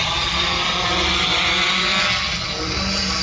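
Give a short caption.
3DR Solo quadcopter's propellers and motors buzzing in flight, a steady many-toned whine as the drone flies close.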